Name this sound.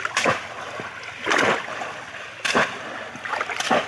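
fish trap splash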